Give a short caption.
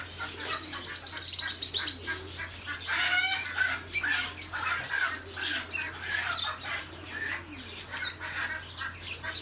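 A room of caged birds calling and chirping, with many short clicks and flutters, over a steady low hum.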